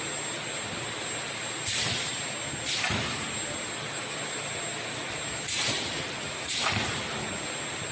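Automatic rice-ball forming machine running with a steady mechanical noise and a thin high whine, broken by short hisses in pairs about a second apart, each pair repeating roughly every four seconds as the pneumatic cylinders cycle.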